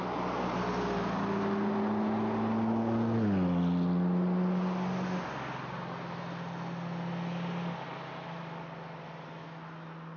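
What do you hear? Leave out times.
A string of cars driving past one after another, each engine note swelling and fading as it goes by, with a steady engine note underneath.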